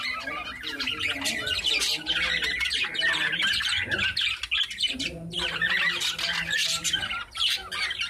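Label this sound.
budgerigar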